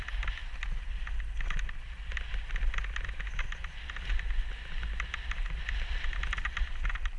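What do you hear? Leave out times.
Wind buffeting a helmet-mounted camera's microphone on a mountain-bike descent, mixed with the hiss and rumble of tyres rolling over gravel and dirt trail.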